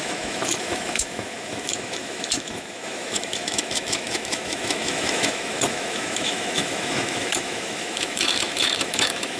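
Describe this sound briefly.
Metal parts of a compact gas camping stove and a wood-and-steel-rod stand being handled and fitted together: scattered clicks and clinks.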